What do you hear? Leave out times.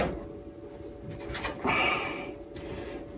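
Hand work on rubber weatherstripping and the car's roof rail: a few light clicks and knocks.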